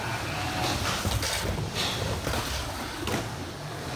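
Skateboard wheels rolling with a steady low rumble, broken by a few sharp clacks of the board.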